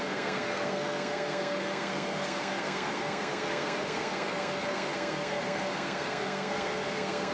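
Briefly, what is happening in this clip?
HDPE pipe extrusion line machinery running.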